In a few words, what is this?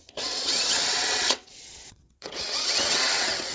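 cordless drill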